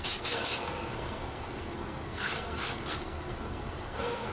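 Hand cleaning of small Briggs & Stratton plastic carburetor parts: a quick run of short, scratchy strokes in the first second, then three more a little past the middle.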